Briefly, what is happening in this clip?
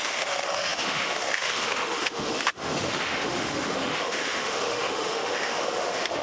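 Polyurethane skateboard wheels rolling over rough asphalt, a steady rolling rumble, broken a few times by sudden short breaks.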